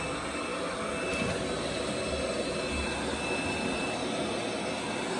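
Bagotte BG800MAX robot vacuum cleaner running on its highest suction setting: a steady whirring rush of the suction fan and brushes with a faint high whine, a little loud.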